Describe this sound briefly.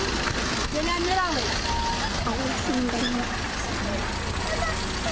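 Voices of an outdoor crowd over a steady low rumble.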